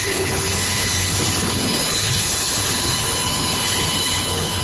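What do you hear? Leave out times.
CNC laser cutter cutting 6 mm steel plate: a steady hiss from the cut and the assist gas with a thin, steady high whine over it.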